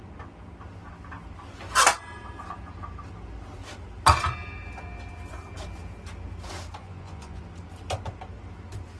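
Metal parts clanking while a circular saw is being adjusted: two sharp metallic clanks a little over two seconds apart, each ringing briefly, the second ringing longer, amid small ticks of handling.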